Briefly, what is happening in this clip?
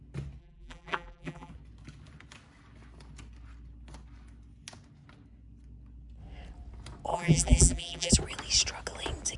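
Crinkling and rustling of a large self-adhesive peel-and-stick decal sheet being worked by hand around a doorknob, with scattered clicks and light knocks against the door.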